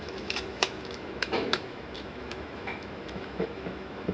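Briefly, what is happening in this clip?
Scattered small clicks, crackles and soft tearing as a glued phone LCD is pried away from its plastic frame, the adhesive giving way bit by bit. A few sharper snaps stand out, over a faint steady hum.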